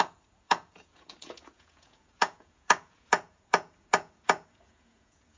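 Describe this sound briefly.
Sharp wooden knocks as the wooden handle of a coconut-shell spoon is struck.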